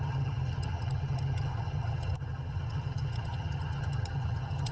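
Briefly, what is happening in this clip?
Underwater sound from a camera resting on the sea floor.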